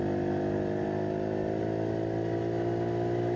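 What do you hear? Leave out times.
Motorcycle engine running under way, heard from the rider's seat.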